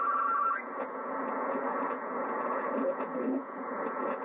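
Receiver audio from a Yaesu FT-757GX HF transceiver as its tuning dial is turned down through the 20-metre amateur band: narrow-band static with garbled snatches of mistuned single-sideband signals. A steady two-tone whistle stops under a second in.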